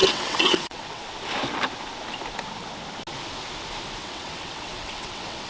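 Food sizzling loudly in a hot wok over a wood fire, with a few sharp scrapes and taps of stirring. Under a second in it cuts off to a steady, quieter rushing of flowing water.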